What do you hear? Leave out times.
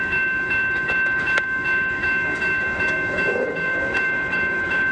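Amtrak Downeaster passenger train rolling past, its wheels clacking over the rails.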